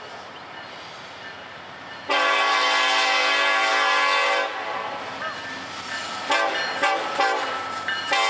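A diesel locomotive's air horn. It is the lead unit of a freight train, Norfolk Southern's Savannah & Atlanta heritage unit. After a low rumble of the approaching train, the horn gives one long blast, then a few quick short blasts, then another long blast that is still sounding at the end.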